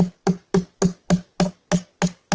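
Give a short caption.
Axe blade chopping notches into a spruce log, cut so the log catches more easily.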